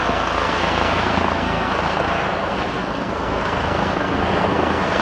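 Rescue helicopter circling overhead, its rotor and engine a steady drone.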